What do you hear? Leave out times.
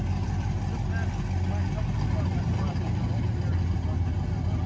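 Steady low engine and road drone inside a turbocharged squarebody pickup's cab.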